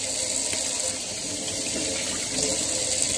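Kitchen faucet running steadily into a stainless-steel sink, the stream splashing over hands being soaped and rinsed under it.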